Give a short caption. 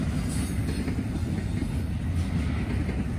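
Norfolk Southern freight train rolling past, a steady rumble of cars on the rails with faint wheel clicks.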